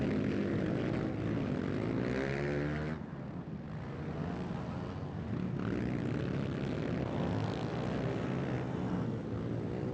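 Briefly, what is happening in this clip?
Several dirt-track motorcycle engines revving hard and easing off as the bikes race around the track. Their pitch rises and falls in overlapping sweeps, swelling and fading as bikes come close and move away.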